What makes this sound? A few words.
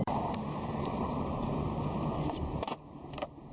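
wind and traffic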